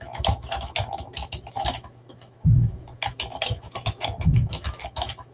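Typing on a computer keyboard: quick runs of keystrokes in two bursts with a short pause between them, and one heavier thump a little before halfway.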